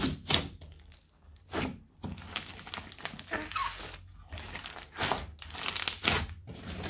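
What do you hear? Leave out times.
Hands squeezing, folding and stretching a large mass of mixed slime with beads and crunchy bits in it.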